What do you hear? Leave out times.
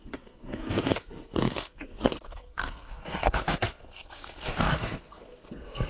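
Close-miked biting and chewing of crumbly, purple-tinted frozen ice: many irregular crunches and crackles following one another with no real pause.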